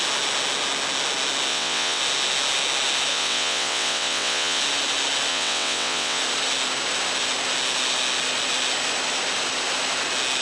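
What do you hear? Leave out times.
Onboard sound of an RC model plane in flight: a steady rush of airflow over the camera, with the motor and propeller running underneath.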